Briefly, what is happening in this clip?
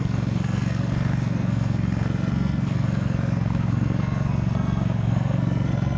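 Engine of a walk-behind commercial lawn mower running steadily at a constant speed, with no break.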